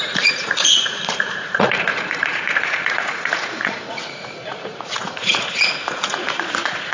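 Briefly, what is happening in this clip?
Table tennis rallies: the plastic ball clicking sharply off rackets and the table in quick exchanges, several points in a row, with voices between the points.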